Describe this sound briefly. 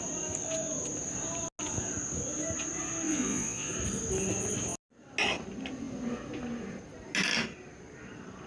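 A steady high thin whine over a faint low background murmur.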